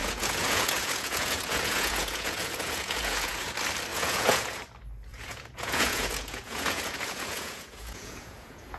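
Clear plastic bag crinkling and rustling as it is pulled off a pressure pot, with a short pause about four and a half seconds in before more crinkling that fades out.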